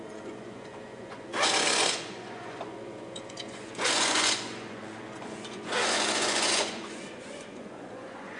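A power tool on a motorcycle assembly line, running in three short bursts of under a second each, over a steady hum of factory machinery.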